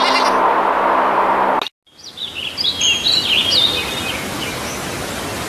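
Steady outdoor rushing noise that breaks off in a brief silence about one and a half seconds in. Then comes a run of high, sharp, quickly sweeping chirps from a hummingbird, lasting about two seconds, before quieter background noise.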